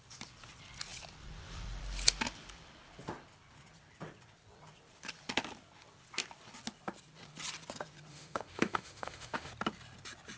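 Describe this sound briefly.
Pine boards being handled, laid down and fitted together on a wooden workbench: irregular light knocks and clacks of wood on wood.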